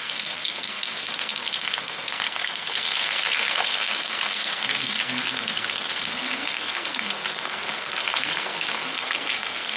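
Thin eggplant slices frying in hot oil in a pan: a steady sizzle with dense crackling, getting louder a little over two and a half seconds in.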